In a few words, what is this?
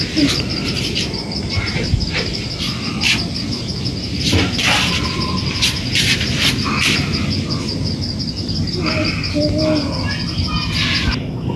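insect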